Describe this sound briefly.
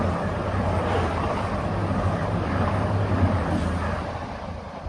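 CrossCountry diesel passenger train passing close alongside a station platform.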